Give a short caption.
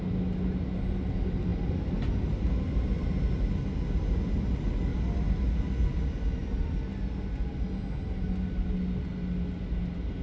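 Jet airliner's engines running at low power, heard from inside the cabin as the plane taxis: a steady drone over a low rumble.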